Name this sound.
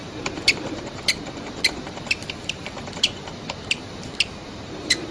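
bird chick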